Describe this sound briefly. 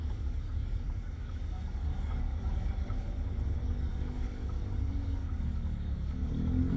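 Steady low road and engine rumble inside a moving car's cabin.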